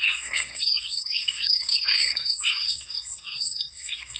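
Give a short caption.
Night chorus of frogs giving irregular short calls over the steady, high, pulsing trill of crickets.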